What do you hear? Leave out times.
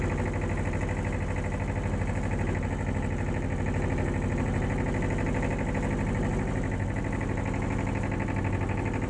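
Tractor engine running steadily under way, pulling a small trailer.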